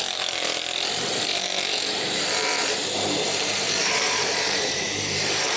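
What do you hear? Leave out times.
Corded electric rotary polisher fitted with a sanding disc, running steadily while it sands paint off the steel top of a metal cabinet.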